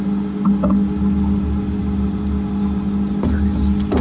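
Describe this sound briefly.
Boat motor running steadily at trolling speed, a low hum with fixed tones, with a few sharp clicks from fishing-rod and reel handling.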